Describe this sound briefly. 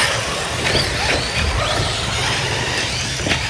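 Battery-powered electric RC cars running on a track: motor whines rise and fall over and over as they accelerate and brake, with scattered sharp knocks, over a steady low hum.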